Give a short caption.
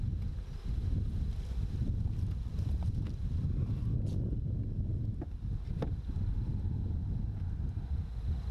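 Honeybees buzzing as they fly around a hive.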